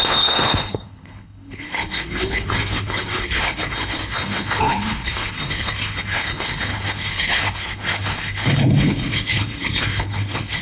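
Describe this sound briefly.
Stainless steel utensils clink together and ring briefly.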